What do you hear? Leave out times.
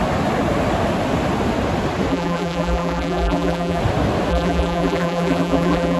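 Ocean surf breaking and washing onto a sandy beach, a steady rushing noise.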